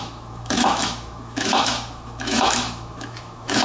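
Kitchen knife cutting across a bundle of celery stalks onto a plastic cutting board: five chops, about one a second.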